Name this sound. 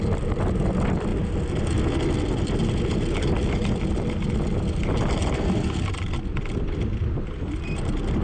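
electric scooter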